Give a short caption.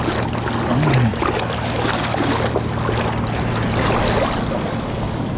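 Seawater rushing and splashing around a surfboard-mounted GoPro as the surfer paddles through small surf, with wind on the microphone.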